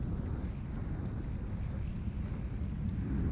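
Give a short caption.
Wind buffeting a GoPro's microphone as it moves along at running pace: a loud, steady low rumble.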